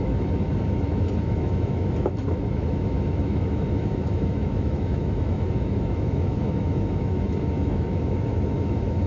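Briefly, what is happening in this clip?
Steady cabin roar of an Airbus A320neo in flight, heard from a window seat over the wing: its CFM LEAP-1A engines and the airflow make a deep, even rumble.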